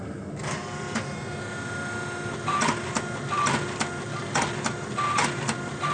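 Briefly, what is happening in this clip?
Forging press running with a steady motor hum while a hot billet is pressed.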